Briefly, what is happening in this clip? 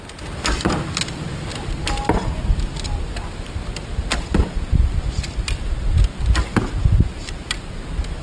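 A whip being cracked.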